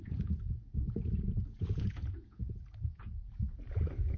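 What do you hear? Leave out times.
Wind rumbling on the microphone and water slapping against a small boat's hull, with splashing from a hooked trout thrashing at the surface as it is drawn toward a landing net.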